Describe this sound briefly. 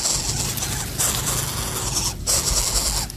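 A nestling hissing rasply, begging for food with its red mouth gaping: long hisses broken by short pauses.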